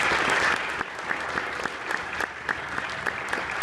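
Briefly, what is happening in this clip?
Congregation applauding.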